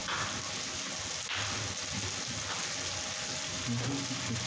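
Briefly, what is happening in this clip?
Sliced onions and tomatoes sizzling in oil in a kadai while a spatula stirs and scrapes them around the pan.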